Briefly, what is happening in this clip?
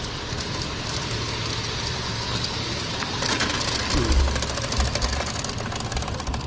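Ride-on miniature train rolling along its track: a steady rumble and clatter from the wheels and rails.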